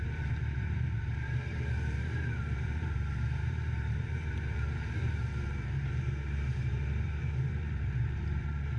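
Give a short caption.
Side-by-side utility vehicle's engine running steadily under way, heard from the seat, with a steady high whine over the engine note.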